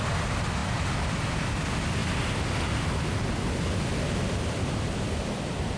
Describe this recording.
sound of the waves, Great wind and waves, sound of the Helicopter through, Zoom H2n MS+XY